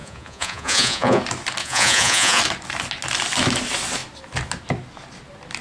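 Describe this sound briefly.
Plastic postal envelope and parcel packaging being opened by hand: irregular crinkling and rustling in uneven bursts, with some tearing as a strip is torn off, and a couple of quieter pauses.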